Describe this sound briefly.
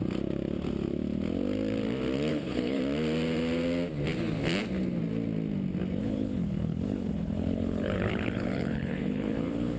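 Suzuki RM-Z four-stroke single-cylinder motocross engine heard from a helmet-mounted camera, revving up and dropping back again and again as the rider accelerates, shifts and backs off, with wind rushing over the microphone.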